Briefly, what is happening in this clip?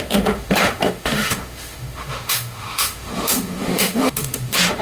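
Small neodymium magnet balls clicking and snapping together as they are pressed onto the model and pulled apart.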